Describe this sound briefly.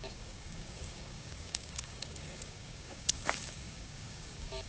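Metal detector giving short beeps in quick clusters as its coil is held over the dug soil, which signals a metal target there.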